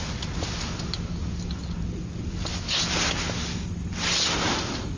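Two short hissing rustles about a second and a half apart, the second one louder, over a low steady hum, with a few faint clicks before them.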